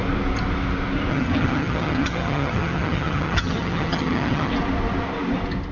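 A few light metallic clicks as a brake caliper's pad retaining spring is worked into its slots by hand, over a steady loud mechanical hum.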